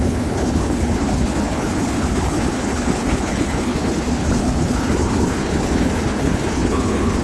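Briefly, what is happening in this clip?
Mini combine harvester running steadily while unloading soybeans, its engine and threshing machinery keeping up one constant, loud machine noise.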